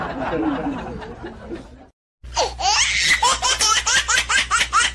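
High-pitched laughter: a rapid run of ha-ha bursts, about five or six a second, that starts after a brief silent break about two seconds in.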